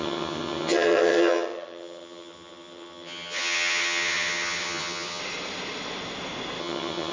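Steam whistle of the JNR Class D51 steam locomotive D51 498 gives one short blast about a second in, over a steady background hiss. About two seconds later a loud rush of hissing steam starts suddenly and fades slowly.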